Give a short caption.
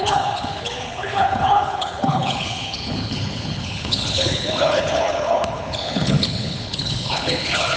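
Voices of basketball players and onlookers calling out during a game, echoing in a gym, with a basketball bouncing on the hardwood floor now and then.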